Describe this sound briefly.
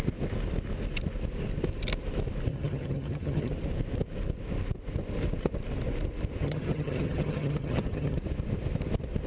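2003 BMW 330i's 3.0-litre straight-six engine driven at track speed, heard from inside the cabin under a loud, steady rumble of road and wind noise. The engine note rises and falls faintly with the throttle.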